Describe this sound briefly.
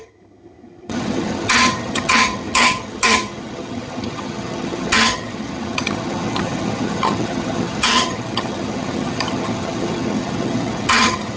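Hammer tapping a bearing driver to seat a camshaft bearing in a Cummins 4BT engine block: sharp metal-on-metal taps, singly and in quick runs.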